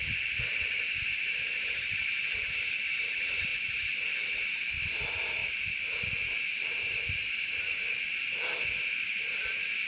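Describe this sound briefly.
A steady, high-pitched insect drone throughout.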